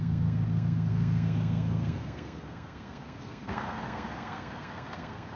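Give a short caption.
Ferrari Roma's twin-turbo V8 idling.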